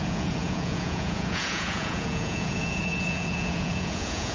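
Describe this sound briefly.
Diesel-electric freight locomotives rolling past at close range: a steady engine drone with the rumble and rattle of wheels and cars on the rails.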